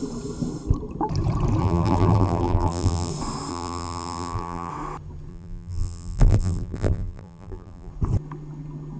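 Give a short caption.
Scuba diver breathing through a regulator.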